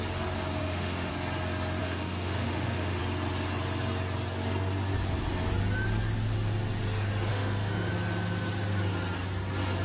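Stump grinder's engine running steadily under load while its spinning cutter wheel grinds into a tree stump, with a continuous noisy hash from the cutting.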